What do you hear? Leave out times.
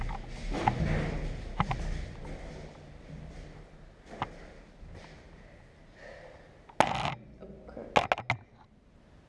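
Muffled rustling and handling noise close by, with faint indistinct voices and a few sharp clicks or knocks.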